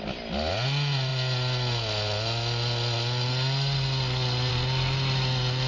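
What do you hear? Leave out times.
Two-stroke gasoline chainsaw running while cutting through the limbs of a felled tree.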